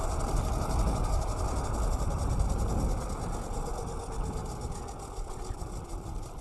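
Kunray 72-volt 3000-watt electric mini bike riding and slowing down: a faint motor whine slowly falls in pitch as the speed drops, over tyre rumble on asphalt and heavy wind buffeting on the microphone. The sound eases off a little toward the end.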